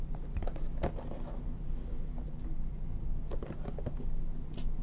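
Cardboard toy box handled and turned over in the hands: scattered light taps, clicks and rustles of fingers on the cardboard.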